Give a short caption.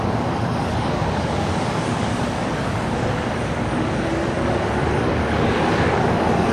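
Street traffic noise: passing cars, steady throughout.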